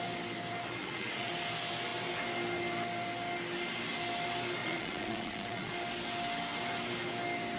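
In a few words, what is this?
vacuum cleaner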